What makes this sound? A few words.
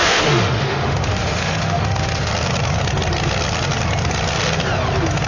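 truck engine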